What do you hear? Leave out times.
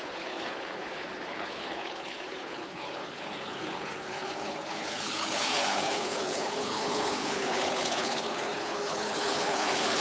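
Pro Truck race trucks running at racing speed around a paved oval: a continuous engine drone that swells and bends in pitch as trucks pass.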